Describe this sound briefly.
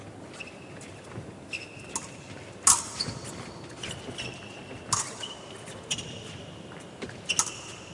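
Fencing shoes squeaking and feet stamping on the metal piste, with sharp clicks of épée blades, during a bout.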